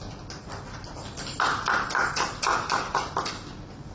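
Scattered hand clapping from a small audience: a few faint claps, then about two seconds of louder, uneven claps at roughly four or five a second that die away before the end.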